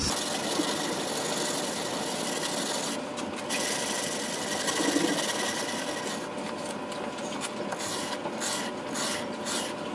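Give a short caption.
Hand sharpening: a strip of wet-or-dry sandpaper, held in the fingers, is rubbed back and forth along a steel drawknife blade.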